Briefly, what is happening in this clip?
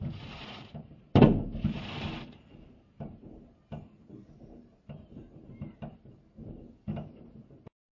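Fireworks going off outside.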